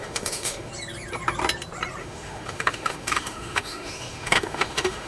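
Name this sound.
metal parts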